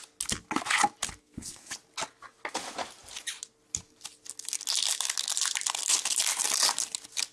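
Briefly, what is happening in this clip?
Foil trading-card pack wrappers crinkling and being torn open.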